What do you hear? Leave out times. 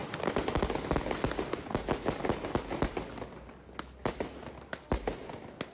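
Fireworks going off in rapid, irregular succession.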